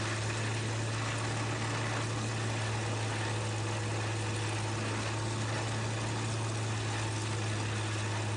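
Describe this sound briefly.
Helio Courier's Lycoming GO-480 geared six-cylinder engine and propeller running steadily, heard from inside the cabin.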